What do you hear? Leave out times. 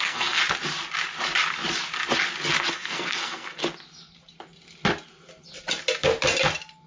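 Hand stirring and kneading a damp mix of fishing pellets, hempseed and groundbait in a plastic bucket: a dense gritty rattle and crunch of many small grains.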